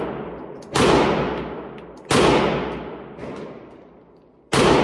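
Three pistol shots, about a second, two and a half seconds, and nearly five seconds in, each a sharp crack followed by a long echo fading in the indoor range.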